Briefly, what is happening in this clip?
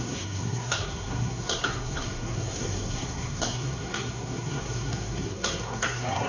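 Dried shrimp stir-frying in a steel wok: a steady sizzle, with a metal spatula scraping and clinking against the wok at irregular moments.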